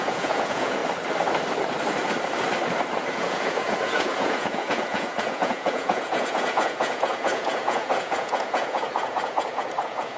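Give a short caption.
MBTA commuter train's coaches passing close by, their wheels running loudly on the rails.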